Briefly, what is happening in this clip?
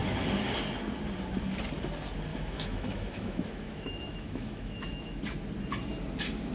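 Interior noise of a DB Class 425 electric multiple unit.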